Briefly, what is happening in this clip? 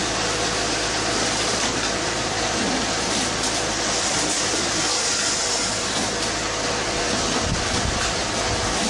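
Steel wire mesh welding machine running: a steady, loud mechanical hum and hiss.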